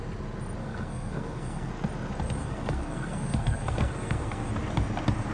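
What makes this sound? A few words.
model train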